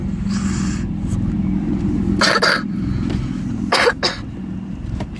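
A child coughing three times: one cough about two and a half seconds in, then two close together about a second and a half later, over a steady low hum.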